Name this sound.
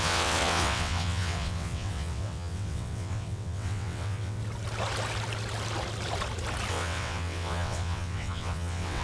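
waves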